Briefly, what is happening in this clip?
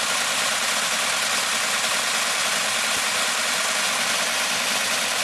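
Metal lathe running while its cutting tool turns a solid PVC wheel blank, peeling off chips: a steady, even cutting noise over a faint steady machine tone.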